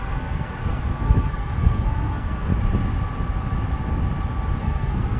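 Motorboat engine running, a steady drone with a few constant tones over a deep, uneven rumble.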